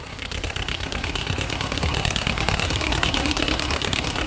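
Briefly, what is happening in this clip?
Engines of vintage farm tractors chugging past one after another.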